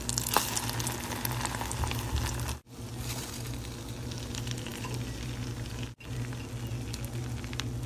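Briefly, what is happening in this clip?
Eggs with chopped onion, tomato and spices being beaten in a glass bowl, a fast run of clinks.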